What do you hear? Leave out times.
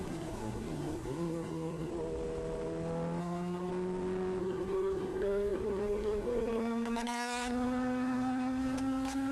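Kawasaki Z900 inline-four engine heard from the rider's seat under way, with wind noise. The revs dip.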